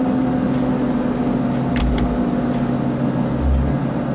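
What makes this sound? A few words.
computer mouse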